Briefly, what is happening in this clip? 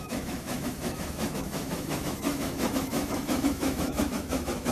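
Narrow-gauge steam train rolling along, heard from aboard: a steady rumble and clatter of the running gear and cars.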